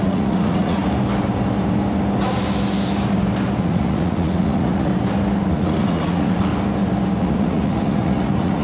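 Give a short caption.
Industrial machinery in a fertiliser installation running steadily, with a constant droning hum.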